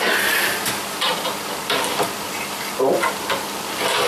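Light, irregular clicks and taps of a small OO gauge model diesel shunter being handled and nudged on the track while it refuses to run, its poor electrical contact stalling it.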